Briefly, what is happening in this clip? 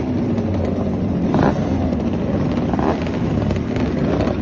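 Several classic two-stroke racing motorcycle engines running together and being blipped repeatedly, the pitch rising and falling with each rev, with sharp crackles and pops from the exhausts.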